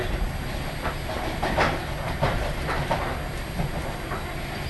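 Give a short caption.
Inside the carriage of a Class 317 electric multiple unit in motion.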